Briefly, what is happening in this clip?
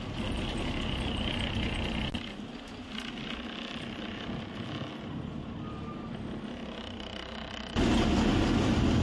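Steady engine and road noise heard from inside a moving APSRTC express bus.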